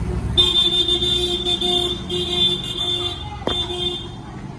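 Vehicle horn honking in three long, steady blasts, the first the longest, over a low rumble of street traffic.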